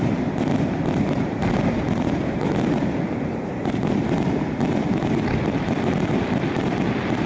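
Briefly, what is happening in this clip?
Fireworks display: aerial shells bursting in a dense, continuous barrage of booms.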